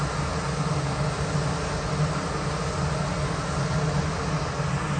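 Steady mechanical hum with an even hiss, from a kitchen fan running.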